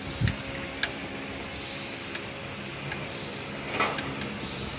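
Light metal clicks and knocks as the press bar of a hinge joint fence machine is handled and adjusted, with a brief scraping rustle about four seconds in, over a steady low hum.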